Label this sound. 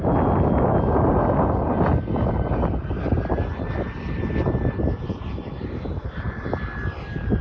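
model jet turbine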